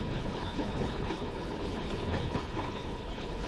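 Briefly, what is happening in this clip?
Derby Lightweight diesel railcar running along the line, heard from inside its cab.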